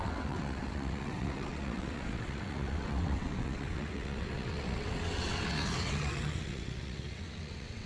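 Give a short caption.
Vehicles passing on the road.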